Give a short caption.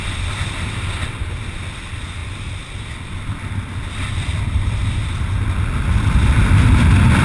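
Wind noise buffeting the microphone of a paraglider's camera, swelling and fading in slow waves as the pilot spins in a helicopter manoeuvre.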